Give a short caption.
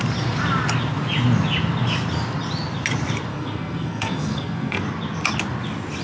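Irregular clicks and taps of nylon trimmer line against a plastic brush-cutter line head as the line is worked and locked into place.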